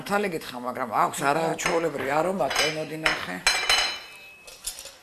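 A woman talking, with clinks and rattles of kitchen containers and utensils being handled.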